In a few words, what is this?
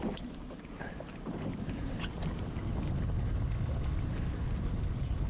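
wind and water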